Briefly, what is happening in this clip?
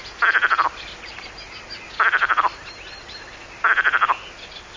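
Perez's frog (Pelophylax perezi) calling.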